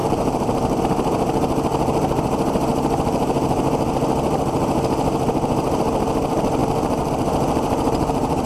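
Helicopter's engine and rotor running steadily in flight, a loud, even drone with a steady hum.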